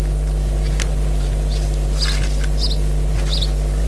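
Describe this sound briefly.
A steady low electrical hum runs throughout.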